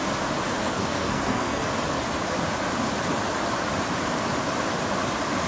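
Steady rush of a stream riffle, water running fast over rocks.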